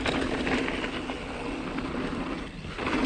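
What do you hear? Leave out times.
Hardtail mountain bike descending a dirt trail, picked up on the rider's action camera: continuous wind rush and knobby tyres rolling on dirt, with frequent short rattles and knocks as the bike goes over bumps.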